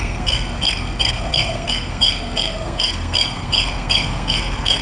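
An animal calling: a short high note repeated steadily, about three times a second.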